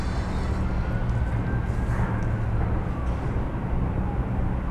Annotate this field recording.
Houston Cityscape from a terrace at the George R Brown Convention Center.